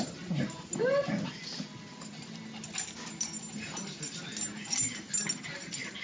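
A Shih Tzu giving one short bark about half a second in, then light scuffling and clicking as two Shih Tzus tussle over a plush toy.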